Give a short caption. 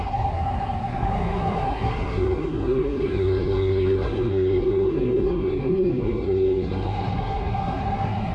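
Motorbike engine running at a steady speed while riding, with a constant whine over a low hum.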